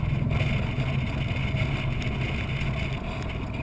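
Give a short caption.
A steady low engine hum, like a vehicle or machine running at an even speed, over a faint outdoor hiss.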